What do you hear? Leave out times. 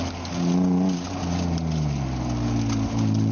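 BMW E36 M3's straight-six engine heard from inside the cabin, driven hard. It rises in pitch again and again under acceleration and falls back as the driver lifts off and brakes between corners.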